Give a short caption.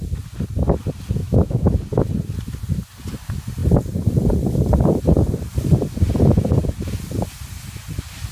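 Wind buffeting the microphone: a low, irregular noise that rises and falls in gusts.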